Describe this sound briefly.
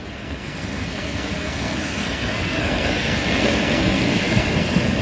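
ED75 electric locomotive hauling a train of long-rail flat wagons passing by. The rumble builds as the locomotive approaches.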